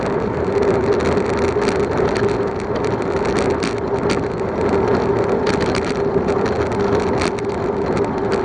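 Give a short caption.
Road noise of a bicycle riding, picked up by a bike-mounted camera: a steady hum of tyres and moving air, with frequent small clicks and rattles from bumps in the road surface.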